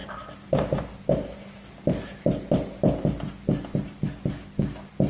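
Dry-erase marker writing on a whiteboard: a quick run of short strokes and taps, about three or four a second, as an equation is written out.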